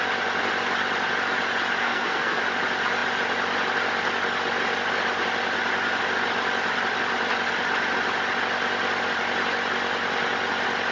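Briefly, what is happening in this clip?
Motor running at a steady, unchanging speed: a continuous hum with several fixed tones over a hiss.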